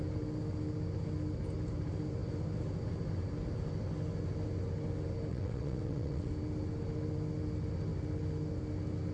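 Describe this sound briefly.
Diesel locomotive engine running steadily, a loud low drone holding one pitch throughout.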